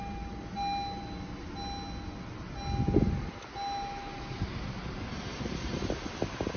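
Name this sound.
car chime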